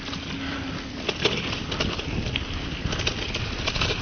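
Mountain bike rolling along a dirt trail: a steady tyre and wind rumble on the microphone, with frequent small clicks and rattles as the bike goes over bumps.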